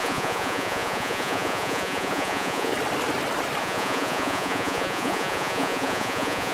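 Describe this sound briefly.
Ocean surf washing over a rocky shore as a steady, even rush of water, with no distinct swells or separate wave crashes.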